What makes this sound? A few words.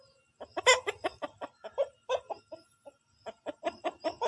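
rooster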